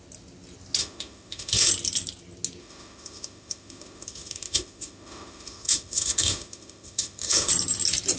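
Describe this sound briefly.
Steel handcuffs and their chains clinking and jangling on the wrists as the cuffs are worked off.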